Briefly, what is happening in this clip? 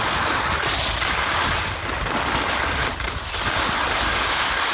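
Wind rushing over the microphone while skiing downhill, mixed with the hiss and scrape of skis sliding on groomed snow, swelling and fading in surges.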